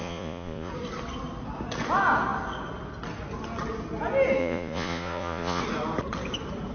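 Badminton rally: several sharp racket hits on the shuttlecock, with court shoes squeaking on the court mat, loudest about two and four seconds in, over background voices.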